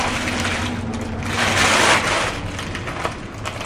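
Paper packaging rustling and crinkling as a pair of heeled sandals is handled and lifted out of its shoe box, loudest over the first two seconds and then tapering off.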